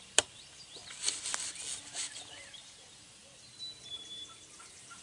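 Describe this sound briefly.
Wild turkey gobbling several times, with small birds chirping and brush rustling in between.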